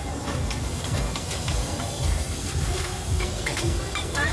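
Green-mussel omelettes (hoi tod) sizzling in oil on a large flat pan, with metal spatulas scraping and clicking against the pan as the cook works them.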